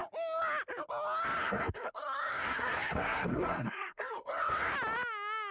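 A man's vocal imitation of a small child crying: long, high, wavering wails broken by short catches of breath, the last wail lower in pitch.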